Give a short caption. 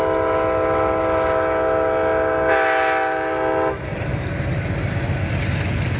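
Diesel locomotive's multi-note air horn sounding the grade-crossing signal: long, long, short, long.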